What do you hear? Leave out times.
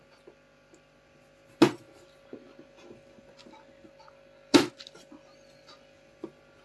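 Roof pieces being cut to shape.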